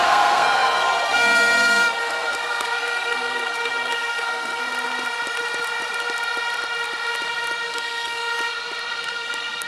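A large crowd blowing many horns at once in steady, overlapping tones of different pitches over a general crowd din. A few short low toots come about three and a half to five and a half seconds in, and fast, even clapping runs through the middle.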